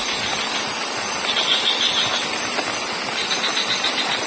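Portable butane canister stove burning steadily, its flame hissing under a pot of broth at a rolling boil.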